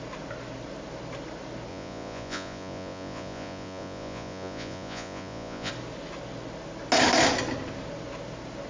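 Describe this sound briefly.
A spatula working ground corn out of a plastic food processor bowl into a stainless steel saucepan: faint scrapes and small clicks.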